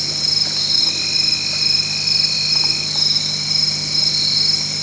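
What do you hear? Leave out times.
Steady high-pitched trilling of crickets and other insects.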